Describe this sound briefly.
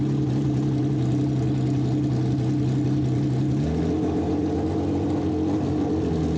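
1972 BRM P180's 3.0-litre 60-degree V12 racing engine being started.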